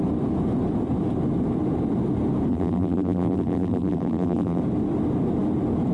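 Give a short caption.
Steady roar of a jet airliner's engines and rushing air heard inside the passenger cabin during the climb after takeoff, deep and even, with no change in pitch or level.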